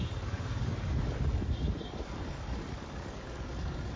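Street traffic at a crossroads: a motor vehicle engine passing close by, its low rumble loudest about a half to one and a half seconds in.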